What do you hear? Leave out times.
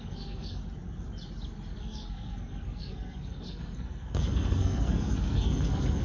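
Outdoor riverside ambience: many faint short bird chirps over a low steady rumble.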